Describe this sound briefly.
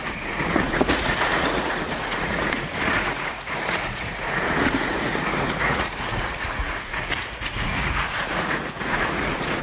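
Skis sliding and scraping over lumpy, chopped-up snow on a downhill run, with steady wind rushing over the microphone and frequent irregular knocks as the skis hit bumps.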